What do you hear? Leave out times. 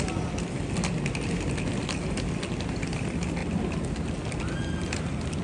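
Busy city street ambience: a steady traffic rumble with passers-by talking, and a few scattered sharp clicks.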